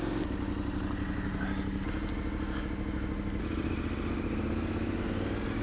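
Yamaha Ténéré 700 adventure motorcycle's parallel-twin engine, fitted with a Mivv Dakar exhaust, running steadily at a nearly constant pitch, recorded close up from on board the bike.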